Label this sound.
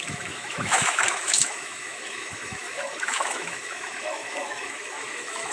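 water splashing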